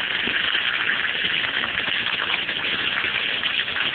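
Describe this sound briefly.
A jet of water spraying up and falling back onto wet grass and a puddle, a steady hiss with a fine, constant patter of drops.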